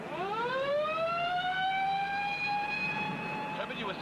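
Mechanical vehicle siren winding up: one long wail that climbs steeply in pitch, then levels off and holds a steady tone almost to the end.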